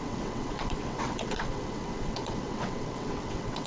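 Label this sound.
computer mouse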